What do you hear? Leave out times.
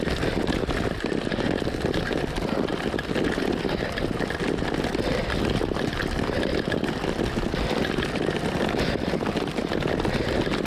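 Road bike rattling and juddering continuously over rough cobblestones, the frame and handlebars shaking with a dense, irregular clatter.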